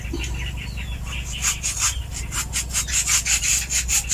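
Small kitchen knife paring the skin off a ripe mango: quick, repeated scraping strokes, about four or five a second, starting about one and a half seconds in.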